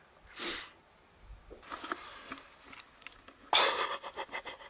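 A hunter's sharp sniff about half a second in, then a few faint clicks, and near the end a loud burst of rustling and crackling from close movement or handling.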